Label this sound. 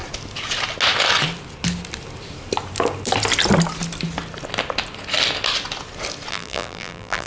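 plastic bottle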